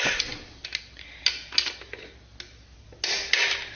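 Hand socket ratchet clicking as the bolts of a TH400 transmission's oil pump are run down into the case: a few separate clicks, then a quicker run of ratcheting about three seconds in.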